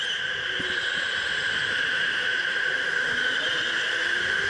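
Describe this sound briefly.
Electric indoor go-kart running at speed, its motor giving a steady high whine; a lower whine climbs in pitch as the kart accelerates out of a corner.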